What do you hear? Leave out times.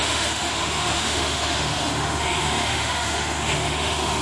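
Old Hindustan tractor's diesel engine running steadily under load, pulling a loaded sugar cane trailer.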